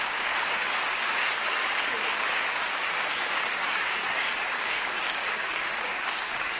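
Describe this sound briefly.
Audience applause after a band piece ends.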